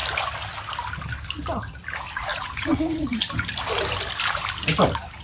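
Water trickling and splashing as a dripping hand net is lifted out of waist-deep muddy water and people wade through it.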